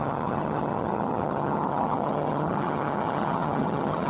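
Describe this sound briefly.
Jet airliner engines on a landing approach: a steady rumble that swells and eases several times.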